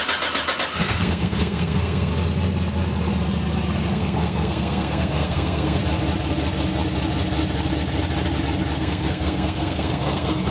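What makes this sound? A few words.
truck engine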